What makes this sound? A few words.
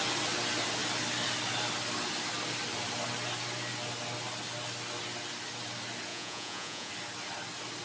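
machine hum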